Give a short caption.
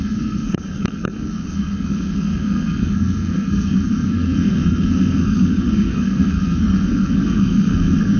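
Thunderstorm heard from inside a wooden falcon nest box: steady rain noise with a constant hiss and a low rumble, broken by scattered sharp ticks.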